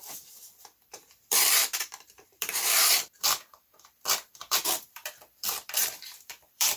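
A blade scraping cured epoxy sealer along the edge of a wooden outrigger ski in rasping strokes: two longer strokes about one and a half and two and a half seconds in, then a run of short quick ones. The scraping shaves the rough, fuzzy sealer smooth.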